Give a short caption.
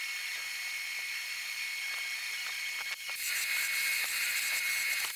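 A drill motor runs steadily with a high whine, spinning a brass wire cup brush.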